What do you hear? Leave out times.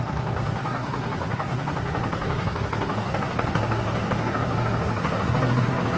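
A motor running with a rapid, even knocking.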